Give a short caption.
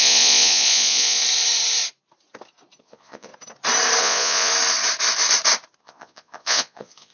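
Scattered light metallic clinks and clicks of bolts and hand tools.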